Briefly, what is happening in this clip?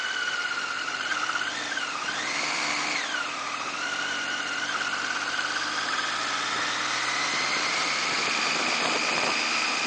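Motorcycle engine running while riding, heard from a camera on the bike, over steady road and wind noise.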